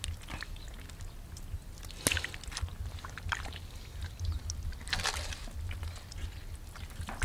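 Wet squelching and splashing of hands working in shallow mud water as a snakehead fish is pulled out and gripped, with a few short sharp slaps, the loudest about two seconds in and again near five seconds.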